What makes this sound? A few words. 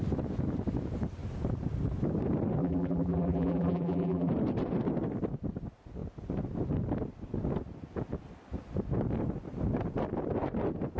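wind noise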